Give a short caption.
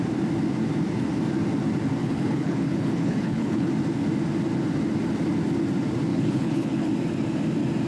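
Steady cabin noise inside a Boeing 777-300ER in flight: an even, low rumble of its GE90 engines and the airflow past the fuselage, heard from a window seat by the wing.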